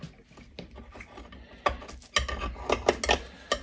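A utensil clicking and scraping against the plates of a Redmond waffle iron as waffles are pried loose. The clicks are light and scattered at first, then come sharper and faster in the second half.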